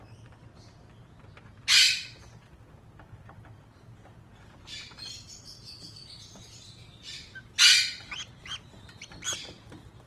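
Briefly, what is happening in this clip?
Young peach-faced lovebirds chirping and twittering in quick, short high notes.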